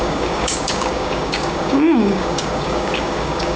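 A brief slurp of noodle soup off a spoon at the start, then quiet mouth-closed chewing with faint clicks. About one and a half seconds in there is a short hummed "mm" that rises and then falls in pitch.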